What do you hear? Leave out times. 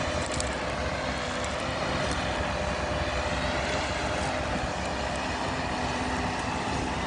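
Hidromek hydraulic excavator's diesel engine running steadily under working load.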